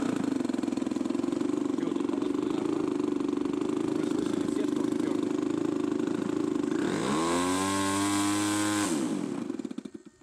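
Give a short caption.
The engine of an RC Yak 54 model aerobatic airplane runs steadily at a high pitch, just started with a handheld electric starter on the spinner.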